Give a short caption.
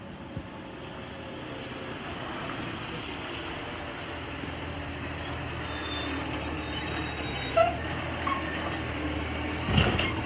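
Automated side-loader garbage truck's diesel engine running while its hydraulic arm grabs, lifts and tips a wheeled cart into the hopper, with a few metal clanks and bangs as the cart is shaken out and set back down.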